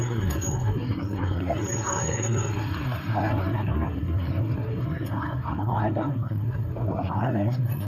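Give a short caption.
Several people talking at a busy market stall, their voices coming and going over a steady low rumble.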